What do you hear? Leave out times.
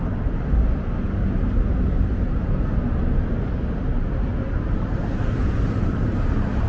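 Steady city street traffic.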